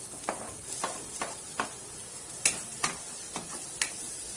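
Diced carrot, sweet corn and green capsicum sizzling in hot oil in a frying pan, while a spatula stirs them and knocks and scrapes against the pan: sharp clicks about twice a second, unevenly spaced, over a steady frying hiss.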